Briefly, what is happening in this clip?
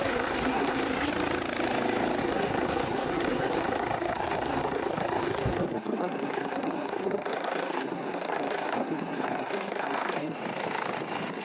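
Air ambulance helicopter's rotor and turbines running loudly.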